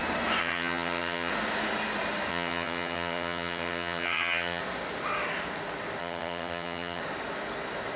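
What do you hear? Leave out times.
Colas Rail Class 56 diesel locomotive's 16-cylinder engine running steadily as it hauls a train of timber wagons slowly along the track.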